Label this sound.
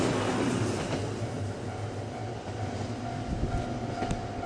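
level crossing, train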